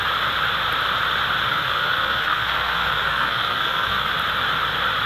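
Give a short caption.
A steady, unchanging hiss with no separate sounds in it.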